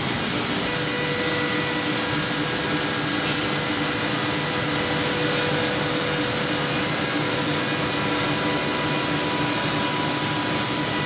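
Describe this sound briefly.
Ming Da CNC chair-part sanding machine running, a loud, steady whirring hum of its motors and sanding heads.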